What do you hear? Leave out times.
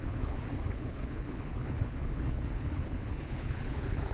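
Cessna 152's four-cylinder piston engine and propeller running steadily.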